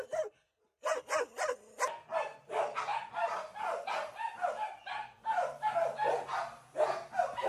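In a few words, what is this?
dog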